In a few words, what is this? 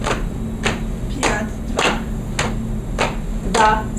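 hand clapping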